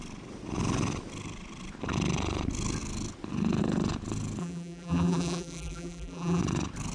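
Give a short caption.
Domestic long-haired cat purring deeply.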